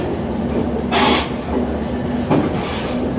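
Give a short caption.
A ScotRail electric train running along the track, heard from inside the carriage: a steady rumble of wheels on rails.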